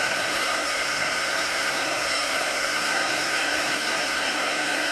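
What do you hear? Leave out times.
Craft embossing heat gun running steadily, a blowing whir with a steady high whine, as it melts white embossing powder on vellum.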